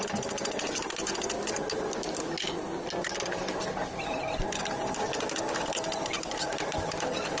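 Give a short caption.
Hot cooking oil sizzling in a frying pan as garlic fries.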